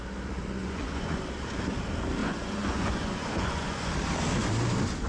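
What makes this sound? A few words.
ute engine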